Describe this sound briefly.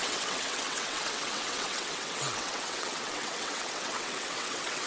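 Small mountain stream running steadily, an even rush of flowing water.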